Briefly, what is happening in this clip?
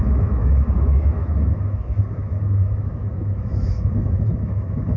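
Calgary CTrain light-rail car running on the track, a steady low rumble with a faint steady tone, heard from on board.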